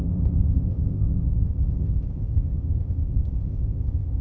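Steady, loud low rumble inside the cabin of an Airbus A319 on its landing roll, from the wheels running on the runway and the engines. The wing's spoilers are up, a sign that the jet has touched down.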